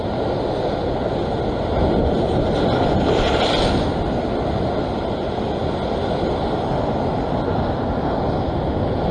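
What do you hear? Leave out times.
Ocean surf rushing and washing over a rock ledge in a steady roar.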